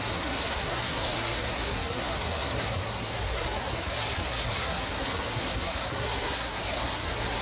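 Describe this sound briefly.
CSX freight train of autorack cars rolling steadily past, a continuous rumble of steel wheels on the rails, with wind buffeting the microphone.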